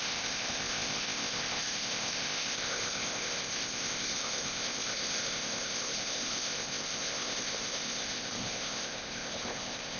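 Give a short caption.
MIG/MAG welding arc from a Uranos 2000 SMC running a lap weld on 3 mm carbon steel at about 150 amps and 23 volts, with raised voltage and inductance for a softer, wider arc.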